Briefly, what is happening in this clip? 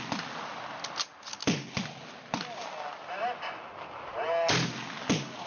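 Rifle fire on an outdoor shooting range: a dozen or so single shots at irregular intervals, a few loud and close, the others fainter and more distant.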